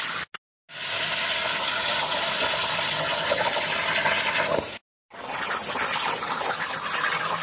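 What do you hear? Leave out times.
CNC plasma cutting torch cutting sheet metal over a water table.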